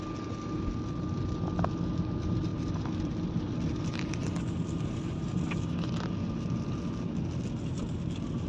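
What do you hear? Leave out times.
Steady road noise inside a moving car on a rain-wet road: engine and tyre noise, with a few brief clicks.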